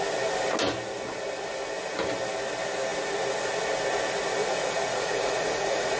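Steady whirring motor hum in a machine workshop, with a sharp knock about half a second in and a lighter tick about a second and a half later.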